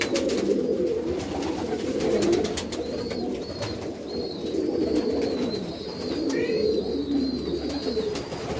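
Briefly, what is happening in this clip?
Domestic pigeons cooing without a break, the low coos of several birds overlapping.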